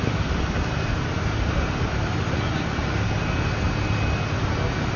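Steady low rumble of an idling engine, with a faint steady high-pitched whine over it.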